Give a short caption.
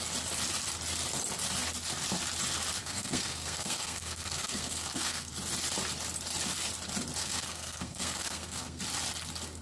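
Disposable plastic glove crinkling and rustling as a gloved hand tosses and squeezes steamed shishito peppers with seasoning in a stainless steel bowl, full of small quick crackles.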